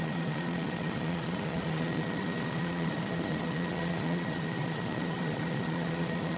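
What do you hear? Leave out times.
Helicopter in cruise flight heard from inside the cabin: a loud, steady drone of engine and rotor with a constant high whine over it.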